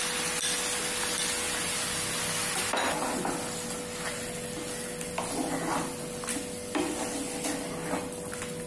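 A bowl and a spatula knocking and scraping against a nonstick frying pan as a thick puree is added and stirred into cauliflower and chicken, over a low sizzle. The loudest is a single sharp knock about two and a half seconds in, followed by lighter scrapes.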